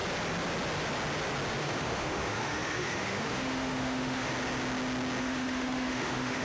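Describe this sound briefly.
Radio-controlled model airplane's engine and propeller, heard close from an onboard camera with heavy wind rush, running at a steady high pitch.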